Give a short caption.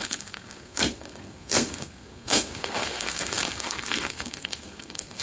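Glossy slime being squeezed, folded and stretched by hand, crackling and popping as trapped air pockets burst.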